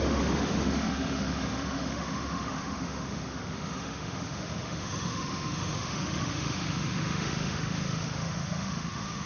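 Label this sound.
traffic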